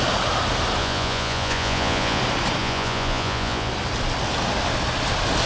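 Steady distant rumble of a jet airliner climbing out after takeoff, mixed with the wash of small surf.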